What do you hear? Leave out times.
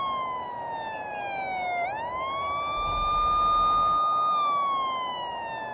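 Emergency-vehicle siren wailing: the tone climbs quickly, holds.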